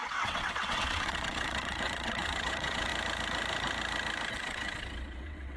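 2006 Volkswagen Jetta TDI's 1.9-litre four-cylinder turbodiesel started on a partly warmed engine: the starter cranks briefly, the engine catches, and it runs on, the sound dropping and quieting about four and a half seconds in.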